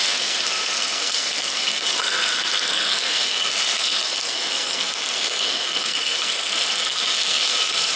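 Skewered chicken and chicken hearts sizzling on the ridged plate of a small tabletop gas grill: a steady hiss, with faint high chirps repeating about once a second.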